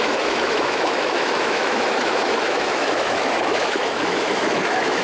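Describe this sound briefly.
A small creek running steadily over rocks.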